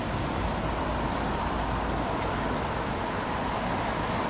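Steady city road traffic: cars driving past on a wide multi-lane road, an even hum with no single loud event.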